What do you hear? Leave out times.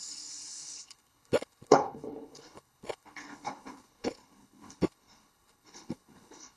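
Potato gun test-fired with a 3-inch barrel.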